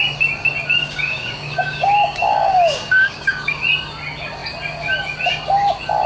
Morning Birds in Kailua-Kona, Hawaii - Cloud forest neighborhood morning birds
Morning birds and a little light traffic in a neighborhood in the cloud forest above the Kona coast.
Hawaii, United States, 7 June